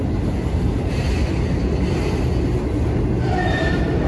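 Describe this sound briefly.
Norfolk Southern welded-rail train's loaded flatcars rolling past with a steady rumble of steel wheels on rail.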